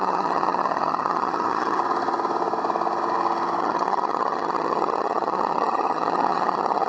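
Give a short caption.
Extra EA-300LX aerobatic plane taxiing, its Lycoming six-cylinder engine and propeller running steadily at low power.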